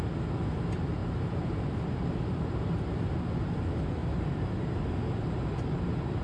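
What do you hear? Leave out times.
Steady cabin noise inside an Airbus A220-300 in flight: a low drone from its Pratt & Whitney PW1500G geared turbofan engines mixed with rushing airflow, unchanging throughout.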